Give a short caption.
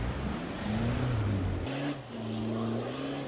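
Off-road vehicle's engine running and revving on a muddy trail, its pitch rising and falling.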